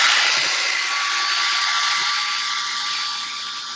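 Upright carpet extractor's vacuum motor running steadily as the machine is pushed across a soiled rug: a rushing hiss with a thin steady whine in it, easing off slightly toward the end.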